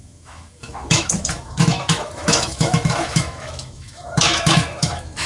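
Popcorn kernels popping inside a covered stainless steel pot with a glass lid: irregular sharp pops and knocks against the lid and pot, starting about half a second in.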